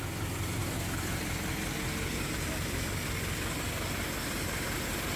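Crane truck's engine idling steadily, a low, even drone with no change in speed.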